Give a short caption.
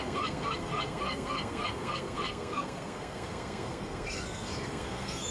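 Ocean surf washing steadily.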